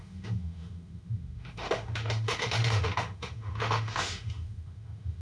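Hands handling craft supplies on a desk: a run of light clicks and rustles from about one and a half seconds in to about four and a half, over a low steady hum.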